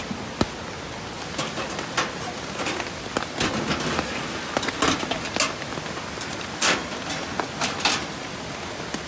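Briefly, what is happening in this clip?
Steady rain falling.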